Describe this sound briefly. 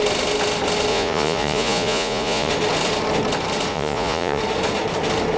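Narrow-gauge heritage train running along the track, heard on board: a steady rolling rumble of wheels on rail.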